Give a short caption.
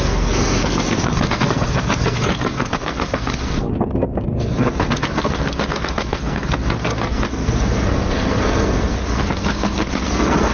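Takeuchi TB2150 excavator's diesel engine running as the machine works its boom and bucket and tracks across the rock pad.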